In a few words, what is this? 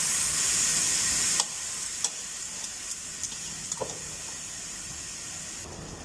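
frying food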